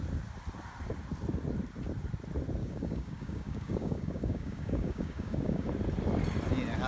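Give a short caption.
Wind buffeting the microphone: an uneven, gusty low rumble.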